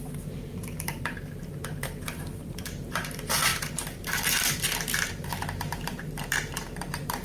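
Card pieces of a 3D puzzle model being handled and slotted together: a scatter of small clicks, taps and scrapes, busiest about halfway through.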